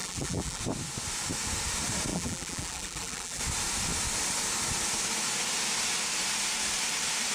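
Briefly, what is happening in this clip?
Steam-hauled heritage passenger train on the move, heard from an open carriage window: a steady rushing hiss.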